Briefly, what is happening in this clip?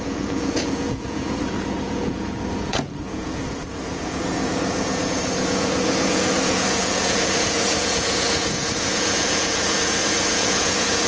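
1956 Cadillac Fleetwood's 365 cubic-inch V8 idling steadily.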